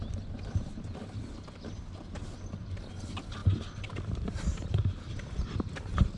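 Footsteps on a paved sidewalk, heard as irregular low knocks and light clicks over a steady low rumble, with a few stronger thumps near the end as the handheld camera is swung upward.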